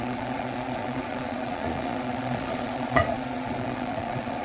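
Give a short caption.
Cast iron skillet and wooden spatula scraping and knocking over a steady mechanical hum with a low tone. There are a few single knocks.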